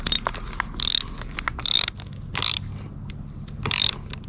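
A hand ratchet clicking in five short bursts, roughly one a second, as the bolts clamping a rubber ATV track's hinge plate and grouser are tightened down.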